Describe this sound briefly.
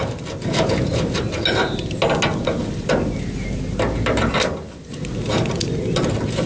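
Metal tools on a rusty wheelbarrow axle nut and bolt: locking pliers and a spanner clicking and scraping at irregular intervals as the nut is wound off.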